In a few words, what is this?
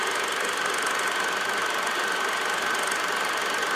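machine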